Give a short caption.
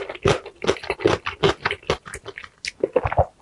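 Close-up eating sounds.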